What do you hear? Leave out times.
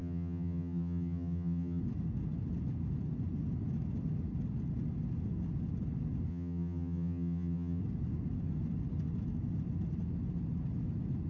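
Cabin noise of a Boeing 737-900ER moving along the ground: the CFM56 engines and rolling airframe make a loud, steady low rumble.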